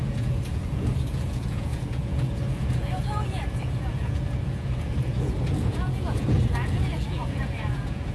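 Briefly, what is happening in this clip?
Steady low rumble of a moving vehicle heard from inside it, with a faint steady hum and indistinct voices in the background.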